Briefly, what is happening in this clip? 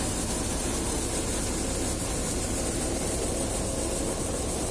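Cumin thresher running steadily while threshing cumin seed: a loud, even mechanical drone and rush with a faint steady hum, unchanging throughout.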